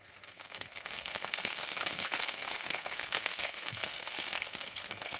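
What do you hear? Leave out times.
Apple turon (wrapped apple rolls) frying in a pan of hot oil and caramel.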